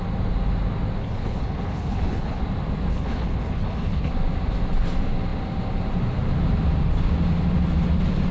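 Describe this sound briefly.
A KiHa 54 diesel railcar pulling away and accelerating, heard from inside the car.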